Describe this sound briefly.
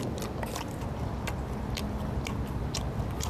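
Eating sounds: chewing, with wooden chopsticks clicking irregularly against ceramic rice bowls in a string of sharp, scattered clicks.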